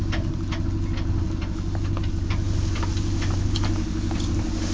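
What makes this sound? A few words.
machine hum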